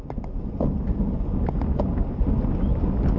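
Wind buffeting a bike-mounted action camera's microphone at about 30 mph, a steady low rumble, with a few short sharp clicks scattered through it.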